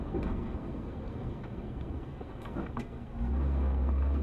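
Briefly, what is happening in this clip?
Cabin noise of a 1964 Chevrolet Impala under way: its 327 V8 and the tyres running steadily, with creaks and clicks from the interior.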